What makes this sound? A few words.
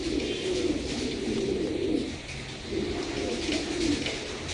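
pigeon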